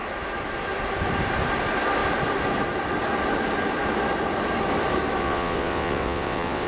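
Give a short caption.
A freight train of tank wagons running through the station.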